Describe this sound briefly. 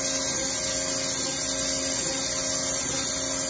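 Flow CNC abrasive waterjet cutting a thick aluminium plate: a loud, steady high-pitched hiss from the jet, with a low steady hum beneath.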